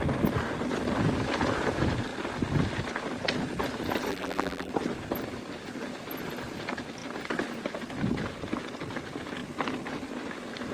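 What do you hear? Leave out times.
Mountain bike rolling over rocky, loose-stone singletrack: a steady crunch of tyres on gravel and rock with a constant rattle and clatter from the bike.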